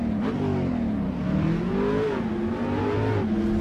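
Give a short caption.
Car engine revving, its pitch rising and falling several times.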